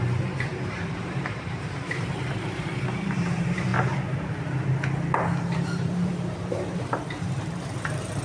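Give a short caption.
Steady low rumble of road traffic, with scattered sharp taps and knocks of a wooden rolling pin on a marble slab as stacked dough sheets are rolled out.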